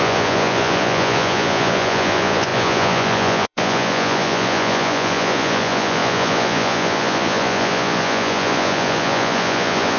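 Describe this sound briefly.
Hammersbach mountain torrent rushing and spraying through a narrow rock gorge, a loud steady roar of white water.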